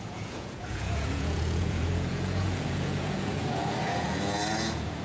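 Motor vehicle engine running with a low rumble, then revving up about three and a half seconds in: a rising whine with a brief hiss near its peak.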